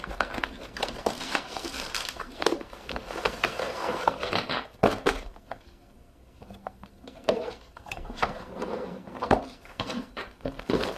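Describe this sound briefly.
Paper and cardboard packaging rustling and crinkling as a cosmetics gift box is opened and a fabric pouch and tissue-wrapped items are handled, with many small taps and clicks.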